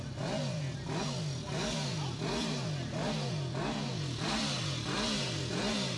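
Motorcycle engine revved over and over in a steady rhythm, its pitch rising and falling about three times every two seconds.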